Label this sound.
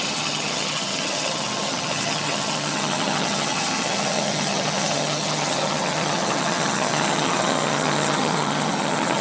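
truck engine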